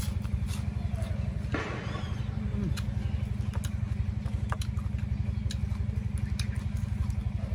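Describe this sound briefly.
A small engine running steadily with a low drone.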